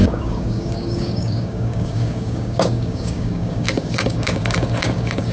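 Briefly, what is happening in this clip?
A metal spoon stirring a thick white slime mixture in a plastic bowl: soft sticky squelching with many sharp, irregular clicks of the spoon against the bowl.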